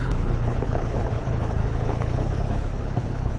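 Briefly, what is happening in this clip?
Motorcycle engine running at low speed as the bike slows and rolls onto a wooden bridge.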